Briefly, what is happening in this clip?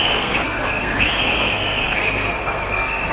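Audience applauding in a dense clatter of clapping.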